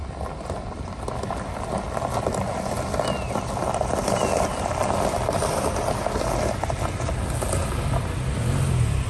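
A Mazda SUV creeping over dirt and gravel, its tyres crunching and popping on loose stones over a low, steady rumble. The crunching swells in the middle, about three and a half to six and a half seconds in.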